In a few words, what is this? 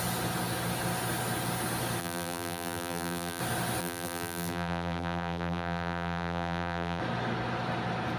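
spray gun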